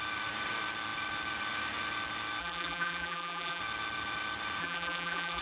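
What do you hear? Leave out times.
Piper Cherokee's piston engine and propeller droning steadily in flight, heard inside the cabin.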